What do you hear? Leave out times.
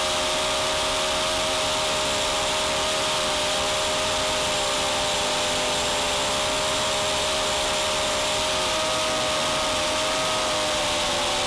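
Brushless motors and propellers of a QAV250 racing quadcopter whining steadily in flight, heard close from the onboard camera.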